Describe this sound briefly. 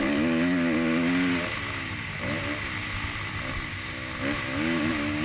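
Motocross dirt bike engine revving hard and backing off again and again as it is ridden round a dirt track, heard from a helmet-mounted camera with wind rushing past the microphone. A few sharp knocks cut in.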